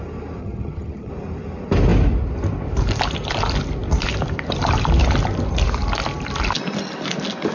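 A hand squishing and mixing oil-coated, marinated chicken pieces in a steel bowl: wet squelching with irregular clicks and knocks, starting suddenly about one and a half seconds in.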